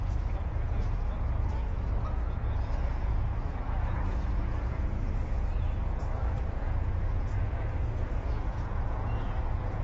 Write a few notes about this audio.
Köln Deutz, Rheinpark, evening ambience, ship and traffic drone, a flock of geese, (Sony PCM D50, Primo EM172)